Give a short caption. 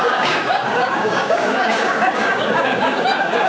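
Audience laughing together at a punchline, a dense crowd of laughter throughout.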